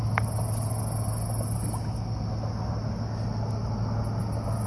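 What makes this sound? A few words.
motor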